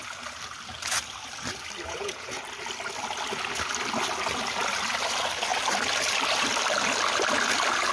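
A small rocky creek trickling and running over stones, growing steadily louder from about three seconds in. There is a single knock about a second in.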